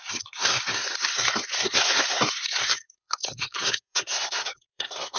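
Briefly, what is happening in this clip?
A bag rustling and crinkling as small items are put into it by hand, in stop-and-start bursts with short pauses.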